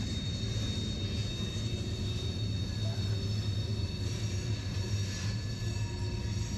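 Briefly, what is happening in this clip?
Freight cars of a CSX mixed freight train rolling past: a steady rumble of steel wheels on rail, with thin, high wheel squeal held throughout.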